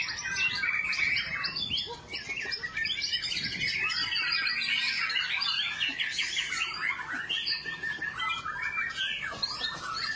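White-rumped shama (murai batu) singing rapid, varied phrases of chirps and whistles, with other caged songbirds singing over it in a dense, unbroken chorus.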